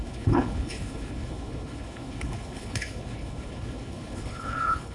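Small metal handling sounds as a tiny screw is driven into a 16mm aviation connector with a small screwdriver: a sharp knock about half a second in, then a few faint ticks. A short faint tone sounds near the end.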